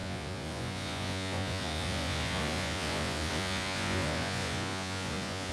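Traffic noise on a rain-wet street: a steady hiss over a low rumble, swelling in the middle as a bus drives along the wet road.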